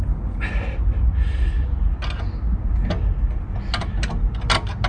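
Sharp clicks and knocks at irregular intervals, about a dozen, as a bolted-on aluminium rudder on an outboard engine's leg is pushed and worked by hand, over a low steady rumble.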